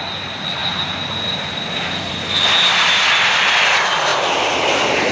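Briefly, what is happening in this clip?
Jet engines of aircraft taking off.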